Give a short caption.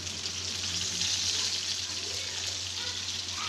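Masala-coated snakehead fish pieces sizzling in shallow oil in a nonstick pan, over a steady low hum.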